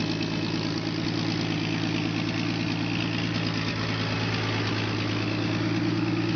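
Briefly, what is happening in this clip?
1966 Chevrolet C60 grain truck's gasoline six-cylinder engine idling steadily.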